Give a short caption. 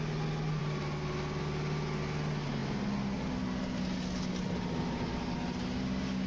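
A farm tractor's diesel engine running under way.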